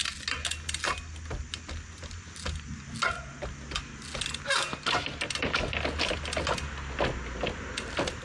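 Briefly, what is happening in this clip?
A 24-inch trials bike hopping on wooden pallets: an irregular run of sharp knocks and clatters as the tyres land on the wood and the chain and frame rattle.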